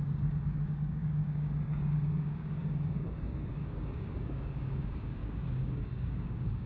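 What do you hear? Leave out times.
Steady low rumble of wind and road noise while riding a bicycle, with motor traffic running alongside.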